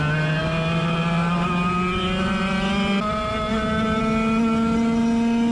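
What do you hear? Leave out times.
A 100cc two-stroke kart engine at racing speed, heard from onboard, its pitch rising and falling again and again as the throttle opens and closes.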